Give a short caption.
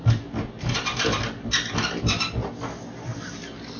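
Scattered small knocks and clicks of handling and movement.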